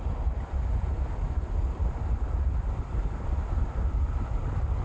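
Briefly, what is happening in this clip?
Loud, steady wind buffeting the microphone over the noise of a long freight train of tank cars, boxcars and covered hoppers rolling past.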